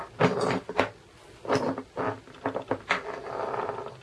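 Brass tubes and clear acrylic discs of a coilgun barrel being handled and fitted end to end on a tabletop: a run of sharp clicks and knocks, then a longer scrape about three and a half seconds in as a tube slides through the discs.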